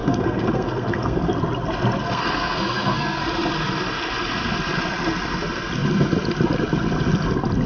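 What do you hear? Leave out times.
Scuba diver breathing through a regulator underwater.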